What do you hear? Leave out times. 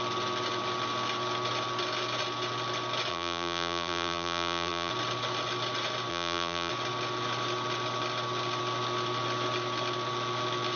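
Old benchtop mill-drill running steadily, its cutter taking a roughing pass across the metal frame of a tube bender as the table feeds: a steady motor whine with the noise of the cut.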